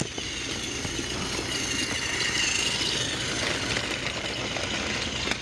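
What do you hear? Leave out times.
Motorised toy Thomas the Tank Engine running on plastic track with its cars: a steady whirring motor and rattling wheels.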